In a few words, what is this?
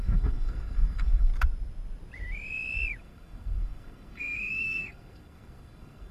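whistle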